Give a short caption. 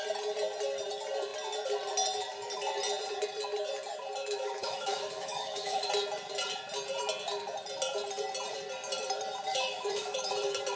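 Many sheep bells on a flock of ewes on the move, clanking and ringing together in a continuous jangle.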